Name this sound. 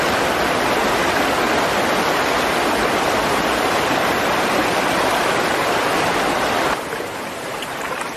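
river rapid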